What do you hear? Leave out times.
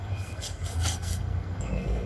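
Curry leaves being rinsed by hand in a clay pot of water: irregular drips, splashes and sharp little clicks, with the leaves rustling and rubbing.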